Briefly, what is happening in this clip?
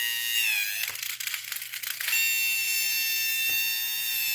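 Small electric motor of an Elenco Mech 5 mechanical coding robot whining while its plastic gears jam and click after shifting into reverse. The whine runs in three spells.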